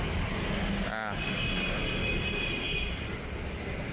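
Steady low rumbling background noise, with a short voice sound about a second in and a faint high whine in the middle.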